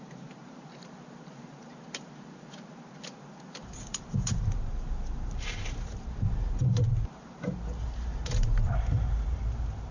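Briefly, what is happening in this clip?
Hands working rubber vacuum hoses and clamps off a car engine's intake manifold: scattered clicks and knocks of hose and fittings. A low rumble comes and goes in two long stretches and breaks off sharply between them.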